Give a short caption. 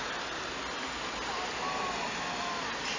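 Steady road traffic noise from cars passing on a city street.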